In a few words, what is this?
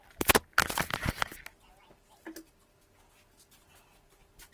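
phone handling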